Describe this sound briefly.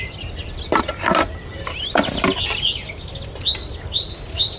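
Small birds chirping in short, rapidly repeated phrases, with scattered sharp knocks and clicks from knife work on a wooden cutting board.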